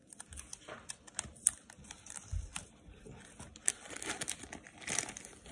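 Plastic card sleeves and packaging crinkling as sports cards are handled, with scattered light clicks and rustles and a denser rustle about five seconds in.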